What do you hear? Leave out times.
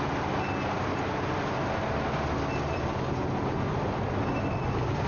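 Mini combine harvester running steadily while it cuts and threshes standing rice: a continuous engine drone mixed with the working noise of the machine.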